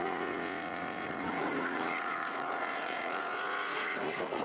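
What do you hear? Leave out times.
BMW E34 drift car at full throttle, its rear tyres squealing and skidding through a smoky drift.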